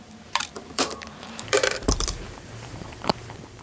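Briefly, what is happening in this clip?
Upholstery fabric on a recliner's wooden arm frame being pried and pulled loose with pliers: a long, irregular run of small sharp clicks and snaps.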